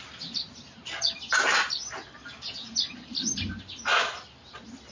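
Small birds chirping repeatedly in short high notes, with two louder short noisy sounds about one and a half and four seconds in.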